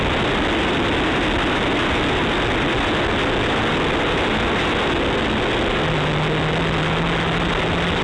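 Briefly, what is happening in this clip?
Cabin noise of a Ford Focus driving along, picked up by a dashcam: a loud, even rush of road noise with a low engine hum underneath that shifts in pitch now and then.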